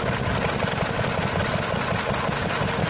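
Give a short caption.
Small vintage stationary engines running steadily, each firing beat distinct in an even rhythm.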